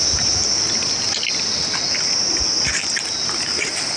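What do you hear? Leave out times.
A steady high-pitched insect trill, with scattered light crackles and a few soft thuds: dry rice straw rustling in a large carried bundle and footsteps on a rocky path.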